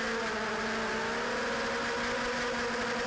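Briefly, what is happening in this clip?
Quadcopter's four DYS 1806 2300kv brushless motors spinning Gemfan 5040 propellers, a buzzing whine of several tones that sags and climbs back with throttle changes several times.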